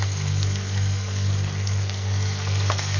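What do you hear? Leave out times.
Spice-coated catla fish steaks sizzling and crackling in hot shallow oil in a frying pan, just laid into the oil.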